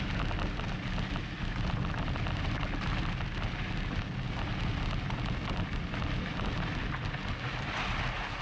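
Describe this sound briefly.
Mountain bike's knobby tyres rolling over a loose gravel dirt track, a steady crackle of stones under the tyres, with heavy wind rumble on the microphone.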